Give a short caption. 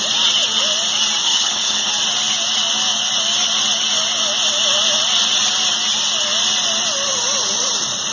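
MIG welding with a Miller Millermatic 211 on a Jeep CJ7's steel rear panel.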